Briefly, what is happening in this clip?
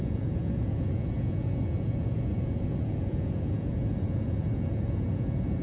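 Steady low rumble inside the cabin of an Airbus A320-family jet in flight: engine and airflow noise heard from a window seat over the wing, with a faint steady hum above it.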